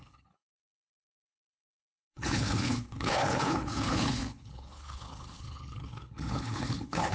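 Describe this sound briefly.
Tiger roaring: a long run of rough, low roars and growls, one after another.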